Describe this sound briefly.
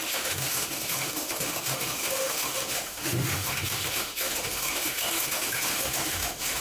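Metal wire whisk in a glass bowl: a few ringing clinks against the glass early on.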